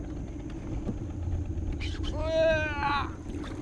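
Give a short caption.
Small fishing boat's motor running steadily at low speed, a constant low hum.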